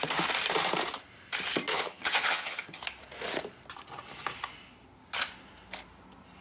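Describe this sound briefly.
Loose brass key blanks clinking and rattling against each other as a hand rakes and presses down a heap of them in an overfilled plastic bin.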